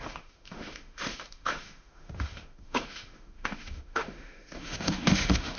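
Footsteps on a concrete floor with light scuffs and knocks. Louder bumping and rustling come near the end as things are handled close to the microphone.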